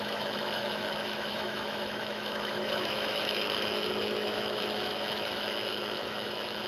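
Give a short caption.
Benchtop drill press motor running steadily while its bit, fed very slowly, cuts a shallow divot into the threads of a steel bolt.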